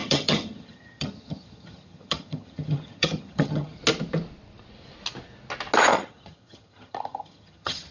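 Metal hand tools clicking and clinking against a cast-iron brake caliper held in a vise as its clips and pins are worked out. A quick run of clicks comes at the start and one louder clatter about five and a half seconds in.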